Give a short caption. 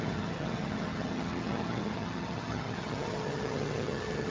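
KraussMaffei CX injection moulding machine running.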